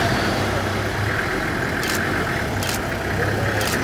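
Safari vehicle's engine idling with a steady low hum, with a few brief faint hissy ticks over it.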